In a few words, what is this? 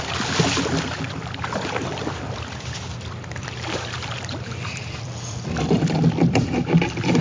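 fish splashing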